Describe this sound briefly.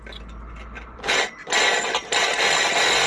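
A few clicks and clinks of tools being handled.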